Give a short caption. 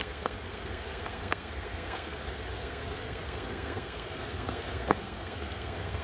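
Footsteps on loose rock and slag.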